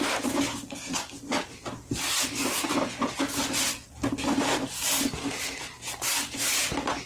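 A rolled-up sheet of watercolour paper with a tissue-paper collage, rolled back and forth under the palms on a plastic sheet: a series of soft papery rubs and rustles as the warped sheet is curled the opposite way to uncurl it.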